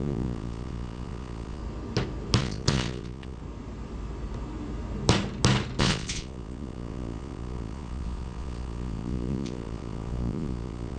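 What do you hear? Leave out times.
A hammer striking corroded, rust-encrusted lumps on a table to break them open. The blows come in quick bursts of three to seven, with pauses between, over a steady low hum.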